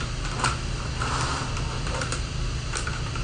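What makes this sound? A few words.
clicks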